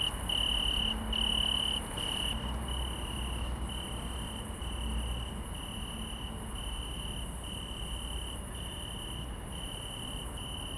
U Plynárny, Praha, Czechia - Italian tree cricket (Oecanthus pellucens)
Italian tree cricket is present in most of Europe, especially in the countries around the Mediterranean. The northern boundary runs through northern France, Belgium, southern Germany, the Czech Republic and southern Poland. Adults can be encountered from July through October. These crickets are mainly nocturnal. The males rub their wings together to produce a subtle but constant. They sing from about five o'clock until three o'clock in the morning. After mating, the female lays her eggs in plant stems, especially in grape. In June the nymphs live in the tissue and leaves of the plant. A few days after the last molt the male begins to sing. The hum is coming from the highway bellow.
Praha, Česko, 6 January 2019